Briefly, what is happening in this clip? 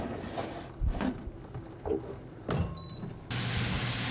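A few light clicks and taps.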